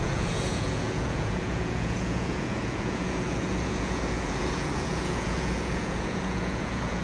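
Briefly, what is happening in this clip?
Steady city road traffic, with cars, a van and a small truck driving past on the roundabout.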